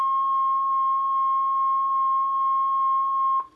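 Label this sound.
tape recorder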